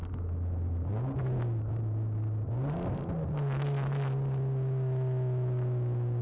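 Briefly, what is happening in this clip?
The engine of a Mitsubishi Lancer Evolution X, a turbocharged four-cylinder, droning steadily as heard inside the cabin while driving.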